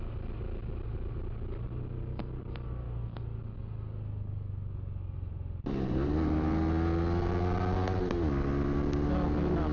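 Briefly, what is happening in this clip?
Yamaha R15's 155 cc single-cylinder engine heard from the rider's seat while riding, its pitch rising and falling with the throttle and gear changes, over wind rush.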